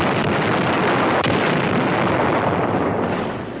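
A large explosion from an explosive charge blowing up a dug-in enemy position. It begins with a sudden blast and runs on as a continuous rumble for nearly four seconds, slowly fading.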